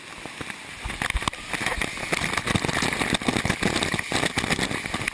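Water park waterfall pouring down and splashing, a dense spattering rush of water hitting the camera up close, which gets much louder about half a second in.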